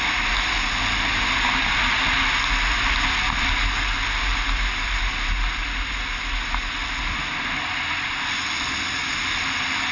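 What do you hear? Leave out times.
BMW GS adventure motorcycle ridden at road speed, heard from an onboard action camera: a steady engine drone under heavy wind rush.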